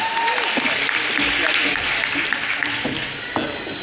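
Light applause in a large hall: one pair of hands clapping steadily, about three claps a second, over a faint background of audience murmur, then dying away.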